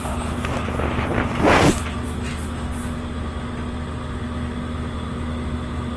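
Steady hum and hiss of a room air conditioner, with one short, loud burst of noise about one and a half seconds in.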